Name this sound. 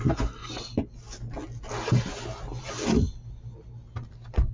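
handling objects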